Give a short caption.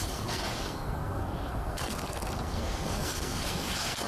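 Water splashing as a small hooked pike thrashes at the surface while it is reeled in.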